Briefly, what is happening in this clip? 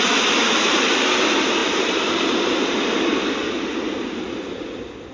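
Jet aircraft passing overhead.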